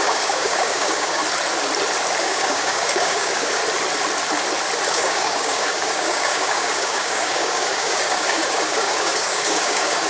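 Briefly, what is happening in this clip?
Shallow, rocky brook running over stones and small riffles: a steady, even rush of water.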